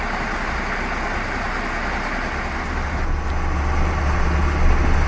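Diesel engine of an IVECO 90-16 truck running. About three seconds in, the sound turns into the louder, steady low drone of the engine heard inside the cab while the truck is driving.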